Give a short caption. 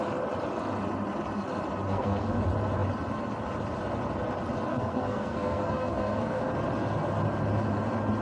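Electric dirt bike riding along a trail: a steady motor whine that rises and falls in pitch with speed, over tyre noise.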